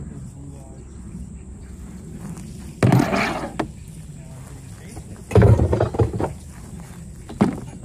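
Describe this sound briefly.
Clatter of camp gear being handled at a truck tailgate.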